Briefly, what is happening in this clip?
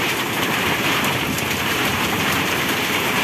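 Heavy rain pouring steadily, the drops drumming on the roof overhead.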